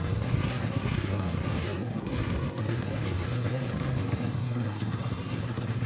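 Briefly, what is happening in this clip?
A motor vehicle running steadily: an even, loud engine rumble with a constant low drone.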